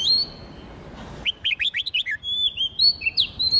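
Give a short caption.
Songbird singing in repeated phrases of rapid, varied chirping notes.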